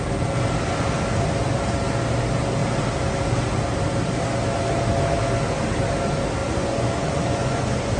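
GM XS500 label-converting machine running steadily, its rollers carrying a web of printed labels: an even mechanical hum with a low drone and faint steady whining tones.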